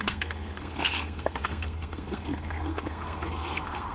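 Scuffle as police officers tug a woman's arm on a motorcycle: short clicks and rustling of clothes and handling, thickest in the first second, then faint voices, over a steady low hum.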